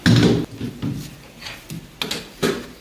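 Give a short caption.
Irregular clunks and knocks as a heavy pine log is fitted onto a wood lathe's four-jaw chuck and the chuck key works the jaws, metal and wood knocking together.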